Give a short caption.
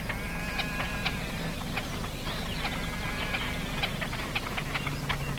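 Great crested grebes calling during their courtship display.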